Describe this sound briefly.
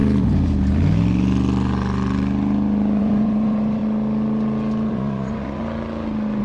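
Formula Offroad buggy's engine revving hard on a steep dirt climb.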